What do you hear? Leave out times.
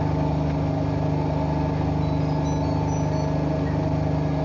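Front-loading washing machines, an AEG L88840 and a Whirlpool FSCR70420, running their rinse-and-spin cycles: a steady motor hum and whine with a slow, regular pulse in the low hum.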